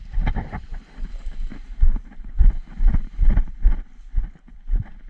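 Footsteps walking over dry leaves and twigs on a woodland floor, about two steps a second, each step with a low thud from the body-worn camera.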